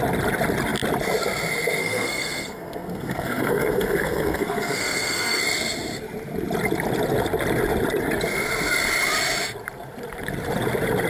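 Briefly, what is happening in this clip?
Scuba diver breathing through a regulator underwater.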